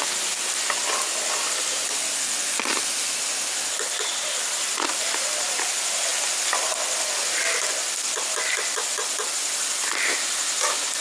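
Semolina pakoras deep-frying in hot oil: a steady sizzling hiss with scattered sharp pops and clicks.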